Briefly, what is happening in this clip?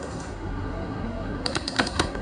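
Keys being typed on a computer keyboard in short, sparse bursts.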